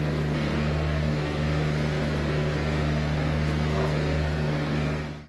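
Steady low mechanical hum of barn machinery running, fading out about five and a half seconds in.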